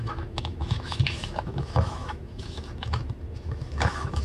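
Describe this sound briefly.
A sheet of paper being folded by hand: faint rustling as fingers slide along it and press down a crease, with a few soft crackles and taps scattered through.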